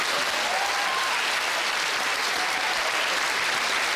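Large theatre audience applauding steadily, with laughter mixed in.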